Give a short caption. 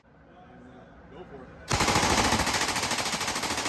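Thompson submachine gun firing full-auto in an indoor range.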